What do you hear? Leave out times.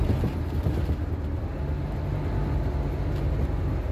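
Scania Omnicity single-decker bus heard from inside the passenger saloon while under way: a steady engine and road drone whose pitch rises and falls as the bus pulls away and changes gear.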